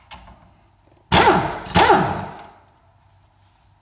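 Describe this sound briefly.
A power wrench spinning the 11/16 nut off the upper ball joint of a classic Mini's front suspension.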